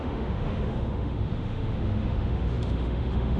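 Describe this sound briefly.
A car driving by.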